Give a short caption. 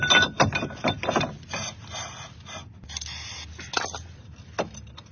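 Irregular metal clicks, knocks and clanks from hand tools and steel brake parts being handled while a brake rotor and caliper are worked on, coming in short separate bursts with brief quiet gaps.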